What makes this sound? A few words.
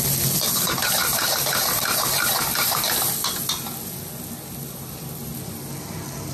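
wok frying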